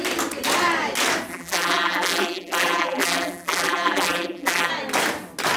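A group of women clapping their hands in a steady rhythm, with voices singing along.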